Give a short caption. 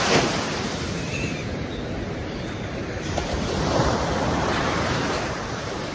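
Surf breaking on a sandy beach.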